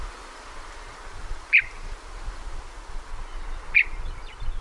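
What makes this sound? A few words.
bird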